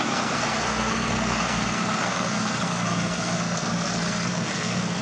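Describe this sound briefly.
Diesel engine of an overloaded Isuzu Elf NMR 71HD dump truck running steadily as the laden truck drives off, over a constant rushing noise.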